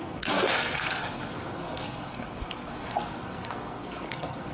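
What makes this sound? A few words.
dog splashing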